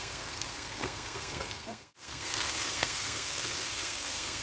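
Chicken hearts sizzling in oil in a wok as blended tomato sauce is scraped in and stirred with a spatula, with a few light spatula taps. The sound cuts out briefly about two seconds in, then the sizzling comes back a little louder.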